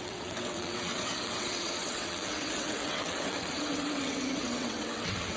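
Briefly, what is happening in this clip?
Model electric train pulling into the station and slowing to a stop: a steady hissing rush that grows louder as it approaches.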